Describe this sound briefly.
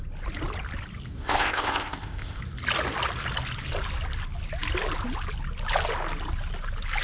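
Footsteps wading through shallow tidal water and mud.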